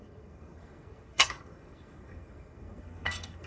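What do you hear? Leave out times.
Domestic cat meowing several times, each call falling in pitch, amid scattered clinks and knocks of bowls and utensils being handled.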